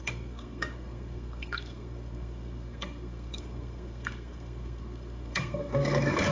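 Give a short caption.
Clear soup being ladled from a saucepan into a bowl: scattered drips and small clicks.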